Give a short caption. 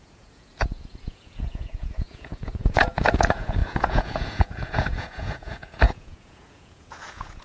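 Clunks, knocks and rattles of oars and gear in a wooden rowboat, coming in short bursts with silent gaps between.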